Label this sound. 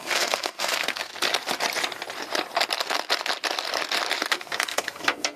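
plastic bag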